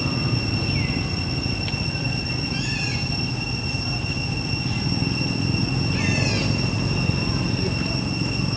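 Forest ambience: a steady, high-pitched insect drone over a low rumble, with a few short calls that sweep in pitch, the clearest about three seconds in and again midway.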